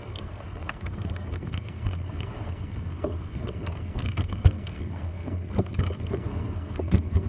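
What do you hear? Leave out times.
Gravel bike rolling over a gravel road: a steady low rumble with many small scattered clicks and crunches from the tyres on loose stones.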